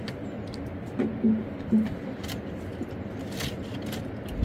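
Dry firewood sticks knocking and scraping as they are handled and stacked on a woodpile: scattered dull knocks and clicks, the loudest cluster about a second in. A low rumble starts near the end.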